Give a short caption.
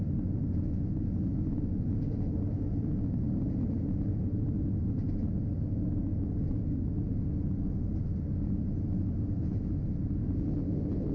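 Train in motion heard from on board: a steady, heavy rumble of wheels on the rails mixed with wind.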